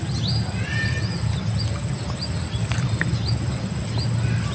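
Birds chirping in short scattered calls over a steady low rumble, with a thin high steady tone throughout.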